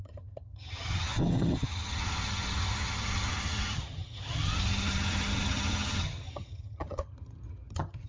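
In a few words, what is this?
hair dryer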